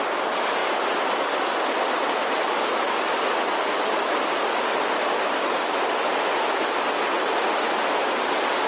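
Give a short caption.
Fast river current rushing and splashing over rocks in a whitewater riffle: a steady, even rush of water with no change throughout.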